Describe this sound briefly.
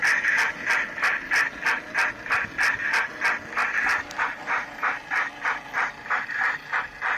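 Steam locomotive sound.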